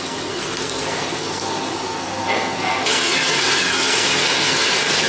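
Oil sizzling in a frying pan with sliced onions. About three seconds in the sizzle turns louder and brighter as yogurt-marinated chicken pieces fry in the pan.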